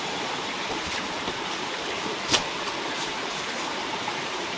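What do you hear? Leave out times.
A stone striking the top of a wooden stake again and again, driving it into the ground.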